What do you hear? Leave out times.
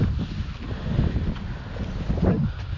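Wind buffeting the microphone: an uneven low rumble throughout.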